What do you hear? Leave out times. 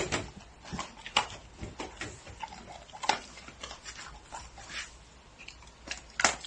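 A dog in a wire crate taking treats from a hand: irregular short clicks and knocks as it eats and shifts about on the crate's tray, the metal crate rattling now and then.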